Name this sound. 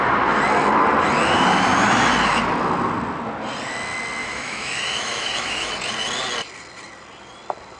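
quadcopter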